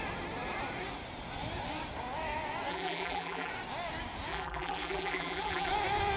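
Several 1/8-scale nitro RC buggy engines racing at once, their high buzzing pitch rising and falling as each accelerates and lets off through the corners.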